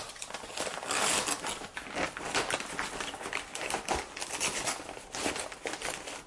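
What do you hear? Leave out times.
Brown paper mailer bag crinkling, rustling and tearing as it is handled and opened, with a box cutter in hand.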